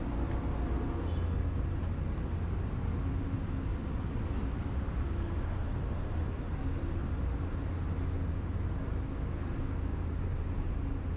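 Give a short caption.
City street traffic: vehicle engines running with a steady low rumble.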